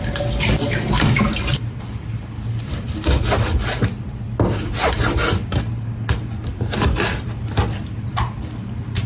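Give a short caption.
Cleaver cutting raw chicken thigh on a plastic cutting board.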